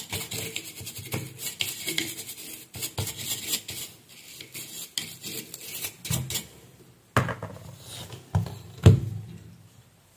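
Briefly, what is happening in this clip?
A printed circuit board being scrubbed clean with isopropyl alcohol.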